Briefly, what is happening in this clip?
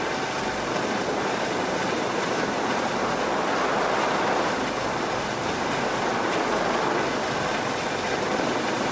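Helicopter hovering low overhead during a hoist winching, its rotor and turbine noise a loud, steady wash of sound with a thin high whine over it.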